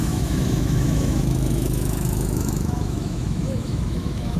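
Steady low rumble of outdoor background noise, with faint distant voices.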